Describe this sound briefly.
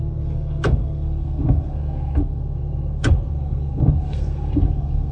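Car windshield wiper running, heard from inside the car.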